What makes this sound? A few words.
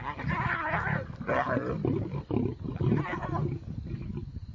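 lion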